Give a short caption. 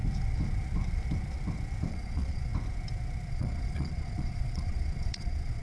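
Many light, irregular clicks and taps over a low rumble.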